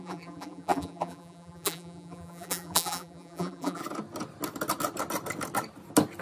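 Irregular clicks, taps and creaks as a steel C-clamp is screwed tight against a bundle of thin bent wooden slats and the slats are pressed and handled.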